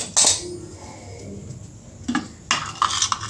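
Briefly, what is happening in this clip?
Metal kitchen utensils, a pastry wheel cutter and a spoon, being handled and set down on a stone countertop: a few sharp clinks and knocks.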